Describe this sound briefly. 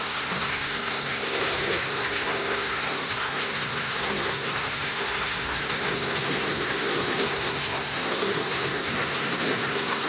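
Steady rushing and splashing of a small waterfall pouring into a pool, an even hiss without a break.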